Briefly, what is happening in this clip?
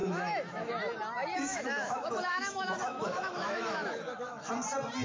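A man's voice reciting a devotional naat through a PA system, with other voices overlapping it.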